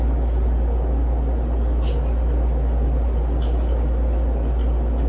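A steady low background hum fills the room, with a few faint, short clicks from eating with a fork at a plate of food.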